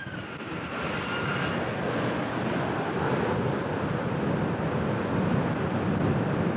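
Twin-engine jet airliner on approach with a steady engine whine that drops slightly in pitch about half a second in. About two seconds in it gives way abruptly to a louder, broad jet engine roar from another airliner landing.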